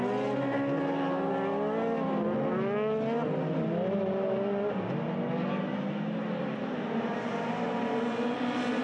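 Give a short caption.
Engines of rallycross race cars racing close together, revving hard and shifting through the gears, their pitch climbing and dropping again and again.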